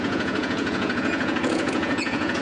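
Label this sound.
tractor engine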